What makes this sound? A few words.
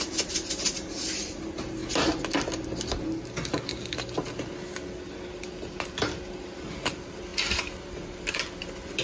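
salt shaker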